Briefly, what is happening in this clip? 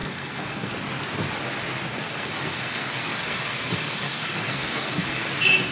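Steady hiss and wash of floodwater against a car's tyres and body, heard from inside the car as it drives through a flooded street.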